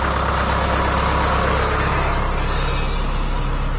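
John Deere tractor's diesel engine running steadily, heard close from the cab, a loud even low hum with a fast, regular pulse.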